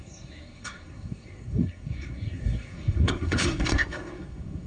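Metal compartment door on a truck's utility service body being unlatched and swung open: a light thump, then a short clatter of knocks from the latch and door about three and a half seconds in.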